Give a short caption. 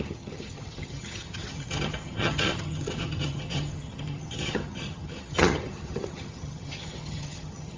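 Hand tools working on an ATV carburetor: a screwdriver and metal parts clicking, scraping and rattling.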